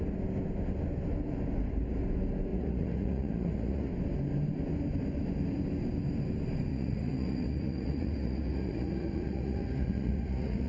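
South West Trains electric multiple unit running past on the rails: a steady loud rumble of wheels and traction motors, with a low motor tone rising in pitch near the end as it gathers speed.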